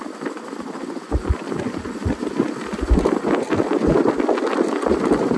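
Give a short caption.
Wind rushing over the microphone of a moving motorcycle.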